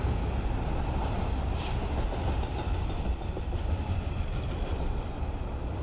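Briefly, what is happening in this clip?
Double-stack intermodal freight train passing close by.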